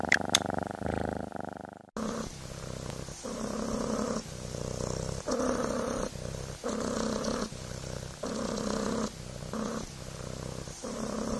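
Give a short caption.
Devon Rex cat purring close to the microphone.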